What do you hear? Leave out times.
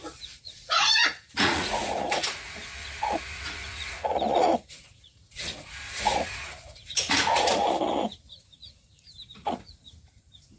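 Broody hen clucking repeatedly over her newly hatched chicks, with the chicks' thin high peeping in the background and a few louder harsh bursts.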